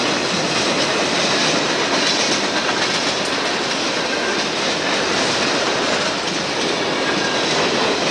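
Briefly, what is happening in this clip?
Conrail freight train's cars rolling steadily past a grade crossing: continuous noise of steel wheels running on the rails.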